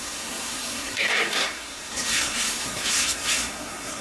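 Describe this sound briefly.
Cookware and metal utensils clinking and knocking against pots and bowls at irregular intervals over a steady hum.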